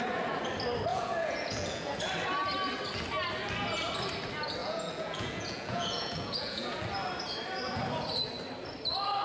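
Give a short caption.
Basketball bouncing on a hardwood gym floor, with echoing voices from the crowd and players.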